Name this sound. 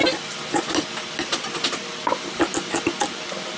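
whisk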